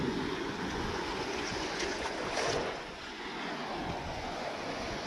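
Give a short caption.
Small waves breaking and washing up and back over wet sand, swelling and easing in surges, with wind buffeting the microphone.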